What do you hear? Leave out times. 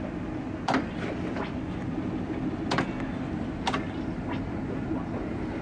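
A fruit machine being played.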